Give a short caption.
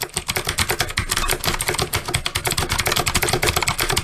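Continuous fast typing on a Havit Magic Eagle HV-KB366L mechanical keyboard fitted with Outemu Blue clicky switches: a dense, steady stream of key clicks and keystrokes.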